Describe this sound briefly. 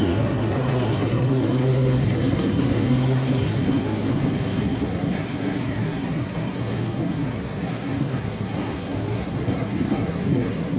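A KCS freight train passing close by.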